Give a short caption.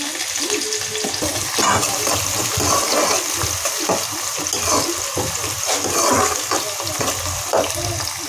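Chopped onions sizzling as they fry in hot oil in a steel kadai, with short scrapes and clinks of stirring through the sizzle.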